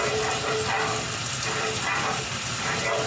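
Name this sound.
stirring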